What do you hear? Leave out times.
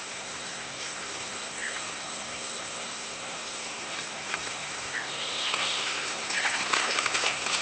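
Swamp ambience: a few bird chirps and light clicks.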